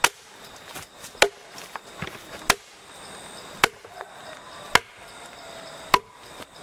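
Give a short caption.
Hatchet chopping into a timber block, knocking out the wood left between closely spaced chainsaw cuts.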